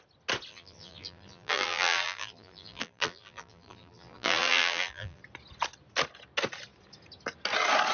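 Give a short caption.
Steel shovel scraping through wet concrete mix and across a concrete slab.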